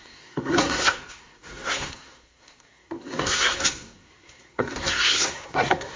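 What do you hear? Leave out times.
A hand plane taking shavings off a wooden handle blank: light clicks.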